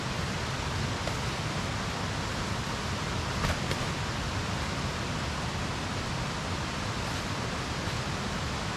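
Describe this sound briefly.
A steady rushing noise.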